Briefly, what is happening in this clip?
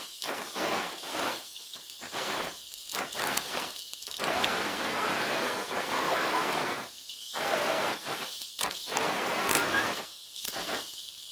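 Rustling and handling noise of hands working on a motorcycle frame and engine, broken into many short pieces that start and stop abruptly, over a steady hiss, with a few faint squeaks.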